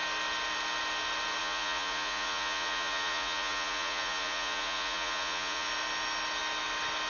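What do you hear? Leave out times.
Panasonic hair dryer running steadily: a motor whine of several fixed tones over the hiss of blowing air.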